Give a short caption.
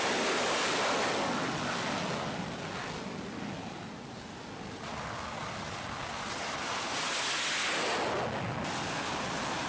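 Military jet engines on an aircraft carrier flight deck, F/A-18 Super Hornets.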